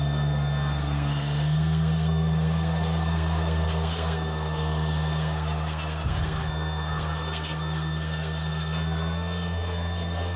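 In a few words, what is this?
hum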